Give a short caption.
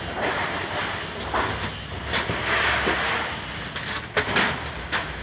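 Roofing-sheet roll-forming machine running as an aluzinc-coated steel sheet feeds through its forming rollers.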